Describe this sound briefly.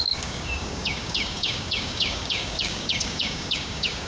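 Young kittens mewing.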